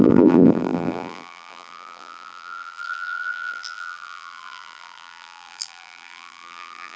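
An emergency vehicle siren wailing, its pitch rising and falling in long slow sweeps. A short low rumble fills the first second.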